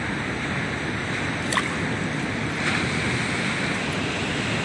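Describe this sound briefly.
Steady rush of sea surf mixed with wind.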